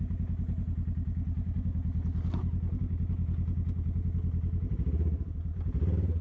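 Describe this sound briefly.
Side-by-side UTV engine running at fairly steady revs as the machine crawls up a steep, rooty dirt hill. The engine note drops briefly a few times, and there are occasional sharp knocks from the rig.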